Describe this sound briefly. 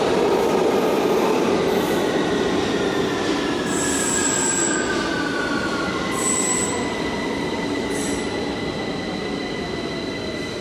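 London Underground Victoria line 2009 Stock train braking into the platform, its traction-motor whine falling in pitch as it slows.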